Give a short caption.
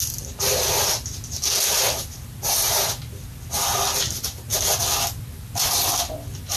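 Sharpie marker tip scratching against the cap as the workpiece is turned beneath it to draw a centring circle.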